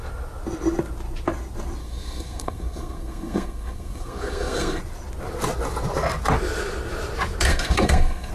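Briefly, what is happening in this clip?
Thin aluminum channel strips clinking and knocking against each other, the birch board and the workbench as they are handled and fitted. The knocks are scattered.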